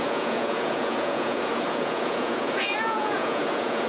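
Tabby house cat giving a single short meow about three seconds in, falling in pitch: a demand to be petted.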